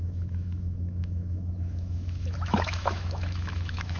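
A steady low mechanical hum, with a few short, sharp noises about two and a half to three seconds in.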